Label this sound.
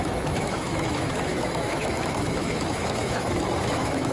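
model steam locomotive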